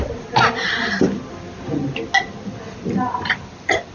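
A person's short, sharp breathy noises, two in the first second, followed by a few faint clicks and taps.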